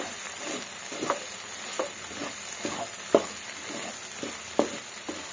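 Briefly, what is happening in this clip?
Wooden spatula stirring and scraping egg bhurji in a frying pan: many irregular scrapes and knocks against the pan over a steady sizzle of frying, with a few sharper knocks standing out.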